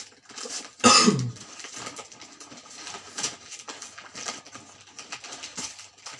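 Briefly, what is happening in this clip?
Wrapping paper crinkling and tearing as a gift is unwrapped by hand.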